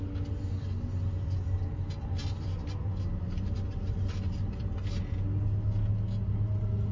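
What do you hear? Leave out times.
Wheel loader's diesel engine running under load, heard from inside the cab as a steady low drone. Short rattles and clicks from the machine come through now and then.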